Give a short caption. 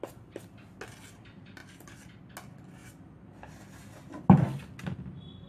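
A metal knife clinking and scraping against a stainless steel pan while scooping out cream icing: a run of sharp clinks and short scrapes.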